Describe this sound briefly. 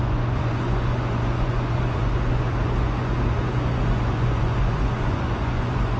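Steady low hum under an even hiss of background noise, unchanging throughout, with no distinct events.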